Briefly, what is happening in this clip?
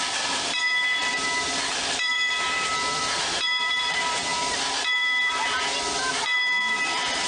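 Small steam locomotive standing in steam, hissing steadily.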